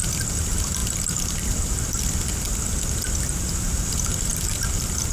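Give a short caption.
A tall rainstick with its fill trickling steadily down through the tube: a faint, even patter of fine grains that sounds like light rain or pouring water.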